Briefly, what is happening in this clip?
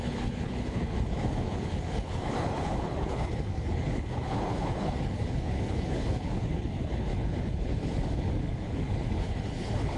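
Suzuki GSX250R's parallel-twin engine through its standard exhaust while riding.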